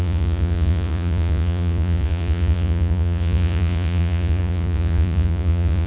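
Sea waves washing in, heard as a steady low rumble with no distinct breaks.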